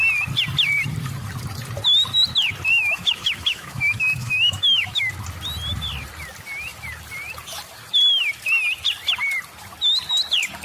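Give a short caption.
Oriental magpie-robin singing.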